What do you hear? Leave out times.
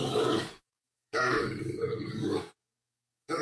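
A Great Dane grunting and grumbling in protest at being told off the couch while thrashing about on the cushions.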